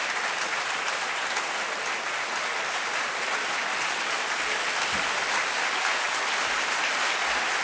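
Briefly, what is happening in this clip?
An audience applauding steadily and without a break, a dense clatter of many hands clapping, with a few voices faintly under it.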